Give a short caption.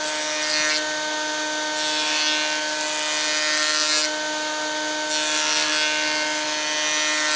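Jointer's cutterhead running with a steady whine.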